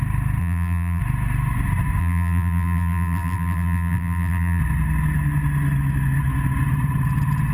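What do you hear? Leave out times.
Motorcycle engine running steadily at road speed, its note rising and falling gently, mixed with wind and road noise.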